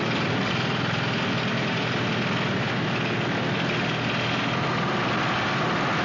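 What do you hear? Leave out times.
A heavy engine or machine running steadily.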